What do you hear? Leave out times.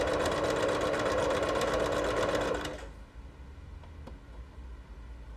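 Pfaff electric sewing machine stitching fabric.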